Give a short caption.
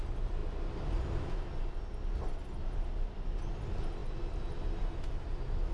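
Interior ride noise of a 2015 Gillig Advantage transit bus under way: a loud, steady low rumble of drivetrain and road.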